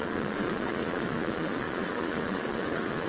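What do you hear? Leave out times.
River water rushing steadily.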